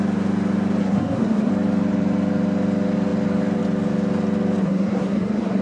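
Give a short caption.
Goggomobil's small air-cooled two-stroke twin engine running steadily as the car cruises along, heard loud from inside the tiny cabin.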